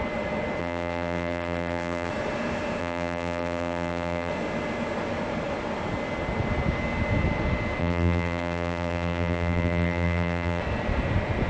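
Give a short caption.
Taiwan Railway E200-class electric locomotive standing at the platform with its coaches, its equipment running with a steady hum.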